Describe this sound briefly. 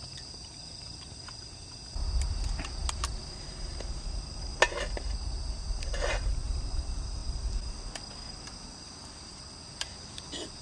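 Night insects keeping up a steady high-pitched drone.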